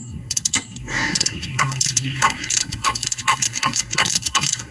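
Socket ratchet clicking in quick back-and-forth strokes, about three or four ticks a second, as a connecting-rod cap nut is run down onto the crankshaft journal.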